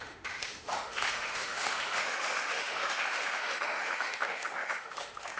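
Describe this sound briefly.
Audience applauding.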